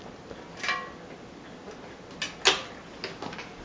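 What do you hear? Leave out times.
Bicycle rear wheel being taken out and a hub-motor wheel set into the frame's dropouts: scattered light metallic clicks and knocks of axle, chain and frame.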